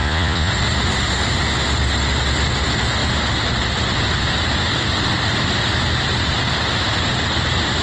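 Steady outdoor ambience of a light breeze: low wind rumble on the microphone under a steady high hiss, with no distinct events.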